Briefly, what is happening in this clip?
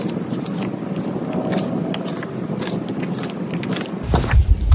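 Wooden ramrod compacting crumpled aluminium-foil wadding down inside a firework mortar tube: faint crunching and crinkling with many small clicks.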